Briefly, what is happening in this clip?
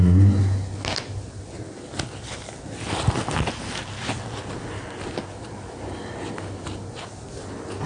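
Soft rustling and handling of a disposable surgical face mask and its paper wrapper as it is taken out and put on, with a few sharp clicks or taps.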